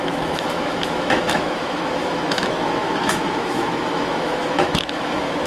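Eggs cracked against the rim of a glass bowl: light taps here and there, then two sharp knocks in quick succession about four and a half seconds in, over a steady background hiss.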